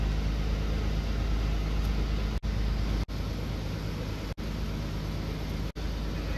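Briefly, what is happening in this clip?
Fishing boat's engine running steadily with a low hum, heard over the deck.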